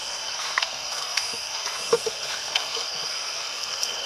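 Ghost box (a radio that sweeps through stations) giving out steady static hiss with a faint high whine, broken by irregular soft clicks and ticks.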